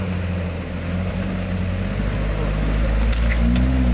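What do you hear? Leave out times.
Off-road truck engine running under load on a trail, revving up and back down a few times. Its sound changes abruptly several times.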